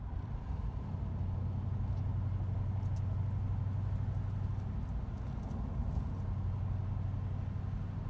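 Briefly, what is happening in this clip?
Ford Fox-body Mustang's 5.0 V8 heard from inside the cabin while driving. The engine note climbs with the revs and drops sharply a few times at the gear changes. It pulls through the shifts smoothly without bucking now that its ECU has been rebuilt.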